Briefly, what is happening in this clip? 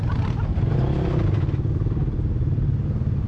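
Ural six-wheel-drive truck's engine running steadily under way, a loud low drone heard from the cargo bed.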